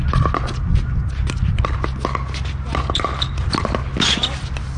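Pickleball paddles hitting a hollow plastic ball in a fast doubles rally: a string of sharp pocks, several a second, some louder and some fainter.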